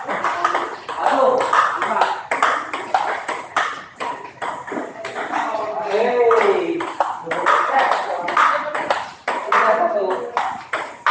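Table tennis balls clicking off paddles and tables in quick, irregular succession from several tables at once, with people talking in the background.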